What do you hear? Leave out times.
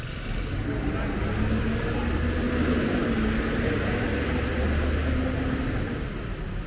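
Street traffic.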